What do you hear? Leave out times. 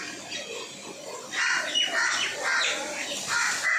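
Crows cawing, harsh calls repeated many times, some in quick runs.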